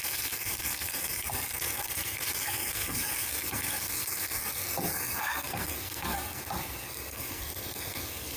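Scrambled eggs with corn and chicken strips sizzling in a frying pan, with a spatula scraping and knocking against the pan at irregular moments as the mixture is stirred. The sizzle settles lower near the end.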